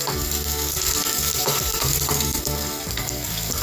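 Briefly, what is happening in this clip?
Diced onions sizzling in hot oil in a metal wok, sautéing toward golden brown, while a wooden spatula stirs them with frequent scrapes and taps on the pan.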